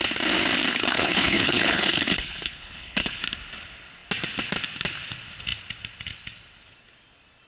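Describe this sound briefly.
Aerial fireworks display: a dense barrage of rapid bangs and crackling.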